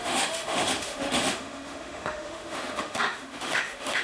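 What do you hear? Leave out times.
Kitchen knife cutting and scraping a hard block of palm sugar on a wooden cutting board.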